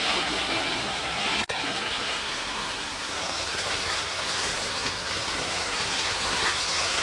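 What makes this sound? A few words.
water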